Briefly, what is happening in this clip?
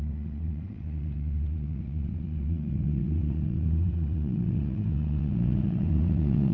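2012 Mercedes E63 AMG's twin-turbo V8 running through a modified exhaust with downpipes and a custom X-pipe.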